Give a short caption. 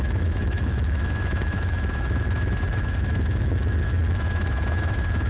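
Helicopter heard from on board: a steady, unbroken drone of rotor and engine, heaviest in the low end, with thin steady high tones over it.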